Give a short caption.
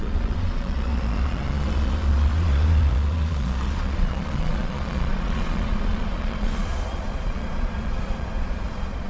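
Refuse collection truck's engine running steadily.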